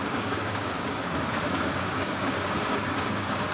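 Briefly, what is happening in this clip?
Crawler bulldozer's diesel engine running steadily while its steel tracks clank as it drives.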